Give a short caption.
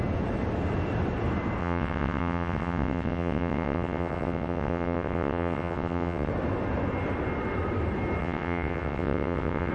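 Boeing 737 jet engines at takeoff power during the takeoff roll and lift-off.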